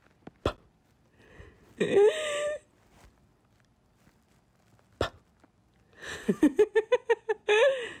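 Siamese cat vocalising: a short call that bends up in pitch about one and a half seconds in, then, near the end, a rapid stuttering chatter of about eight short chirps a second running into a longer call. Two sharp clicks, a little under half a second in and about four and a half seconds in.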